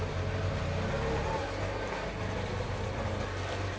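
A steady low engine rumble, running evenly with no clear starts or stops.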